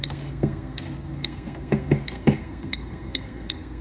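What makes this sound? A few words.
ticking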